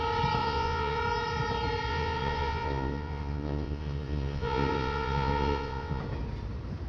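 A train horn sounds two steady blasts, a long one of about three seconds and then a shorter one a second and a half later, over the continuous rumble and wheel clatter of railway coaches rolling past.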